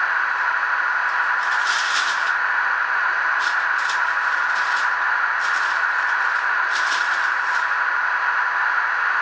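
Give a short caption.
Onboard Proto-Sound 3.0 system of an MTH HO-scale R17 subway car model playing its standing-idle sound through the car's small speaker: a steady hiss, broken about half a dozen times by brief higher hisses.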